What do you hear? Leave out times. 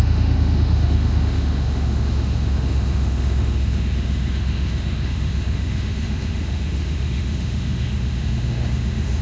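Wind buffeting the microphone.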